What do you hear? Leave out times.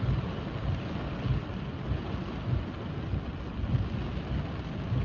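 Torrential cloudburst rain pouring steadily in a loud, even hiss, with strong gusts of wind buffeting the microphone in low, irregular rumbles.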